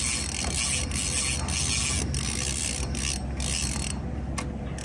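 Fishing reel's drag ticking rapidly and steadily as a hooked catfish runs and strips line off the reel: a big, strong fish pulling against the drag.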